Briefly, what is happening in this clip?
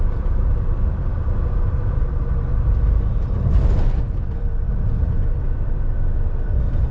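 Semi truck's diesel engine running with a steady low drone while driving.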